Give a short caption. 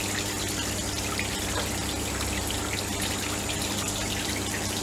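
Small garden-pond waterfall trickling and dripping over rocks, a steady, even sound. A faint steady high tone runs underneath.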